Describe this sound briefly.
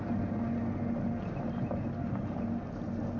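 Car engines running at idle: a steady low hum, with wind on the microphone.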